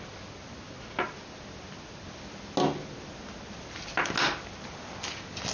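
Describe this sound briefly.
Small hard plastic and metal action-camera parts (DJI Action 2 modules, mount and adapter) being set down and handled on a wooden tabletop.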